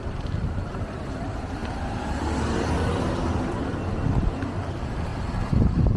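Wind rumbling on the microphone, with a car driving past, loudest about two and a half seconds in.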